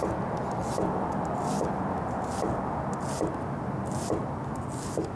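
Chef's knife mincing a shallot on a wooden cutting board: an even run of seven knocks of the blade on the board, a little under a second apart, each with a short crisp slicing sound.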